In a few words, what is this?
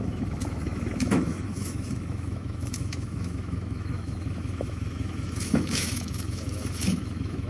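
vehicle engine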